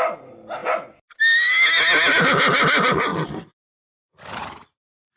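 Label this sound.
dog, horse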